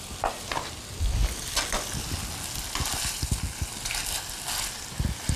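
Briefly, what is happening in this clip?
Glazed chicken breasts sizzling softly in a skillet, with scattered clicks and taps as they are turned in the pan.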